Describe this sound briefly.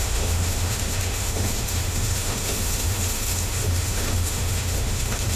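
Eggplant slices sizzling as they shallow-fry in mustard oil in a pan, with a few sharp clicks and scrapes of a metal spatula turning and lifting them.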